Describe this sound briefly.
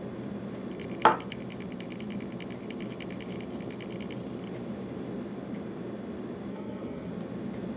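Handling sounds of hot-waxing a cross-country ski: a glide-wax bar rubbed against a waxing iron and the iron sliding over the ski base, heard as soft scraping over a steady low hum.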